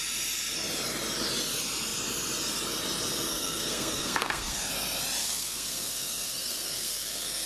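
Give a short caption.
Gas torch flame hissing steadily as it heats a steel rod clamped in a vise to cherry red for bending.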